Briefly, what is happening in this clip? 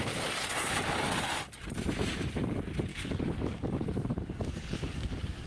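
Wind buffeting the microphone, a gusty rumbling rush with crackles.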